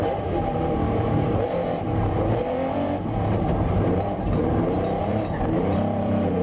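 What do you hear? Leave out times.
Porsche 911 RSR Group 4's air-cooled flat-six revving hard and shifting through the gears, its pitch climbing and dropping again and again.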